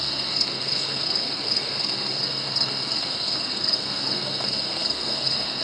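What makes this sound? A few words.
cricket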